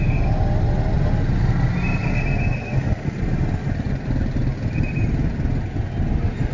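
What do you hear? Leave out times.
Heavy street traffic of motorcycles and cars in a jam: a steady low engine rumble.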